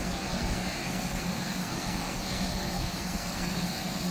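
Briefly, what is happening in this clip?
Steady outdoor ambience with a constant low hum, uneven low rumble like wind on the microphone, and a steady high buzzing band.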